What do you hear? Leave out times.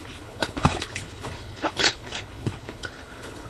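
A small cardboard mailer sealed with packing tape being handled and cut open with a blade: scattered short taps, clicks and scrapes of cardboard and tape.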